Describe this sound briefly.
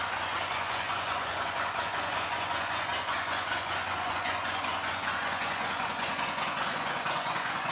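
Harley-Davidson Dyna Wide Glide's Twin Cam V-twin idling steadily through chrome dual exhaust pipes.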